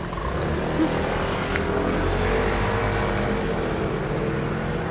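Road traffic: a motor vehicle passing close by, its engine hum and tyre noise swelling over the first couple of seconds and then easing off a little.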